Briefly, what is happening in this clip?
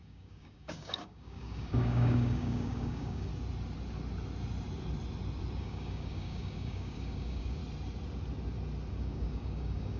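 Turbine backup generators running with a steady low rumble and hiss.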